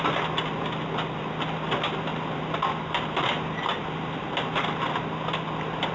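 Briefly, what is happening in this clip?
Junior Chef Cookie Factory toy's plastic hand wheel and chain drive turned by hand, giving irregular light clicks and ticks as the chain carries the cookie tin along.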